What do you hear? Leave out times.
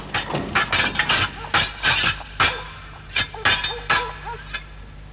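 Sword blades clashing in a fencing bout: irregular sharp metallic clinks with a short ring, often in quick runs of two or three strikes with brief pauses between.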